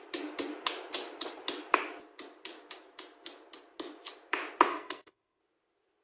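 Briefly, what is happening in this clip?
Stone pestle pounding shallots and garlic into a paste in a stone mortar.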